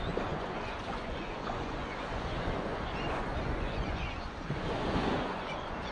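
Small waves washing and lapping close by, with wind buffeting the microphone; faint seabird calls come through now and then.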